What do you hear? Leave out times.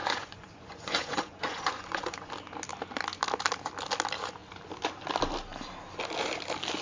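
Thin plastic zip-lock bag crinkling and rustling as it is handled, with dense irregular crackles coming and going in short bursts.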